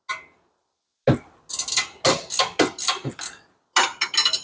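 Steel double box-end wrench clinking on a 19 mm rear brake caliper bracket bolt as it is fitted and worked: a string of sharp metallic clicks, a few a second, each with a short ring.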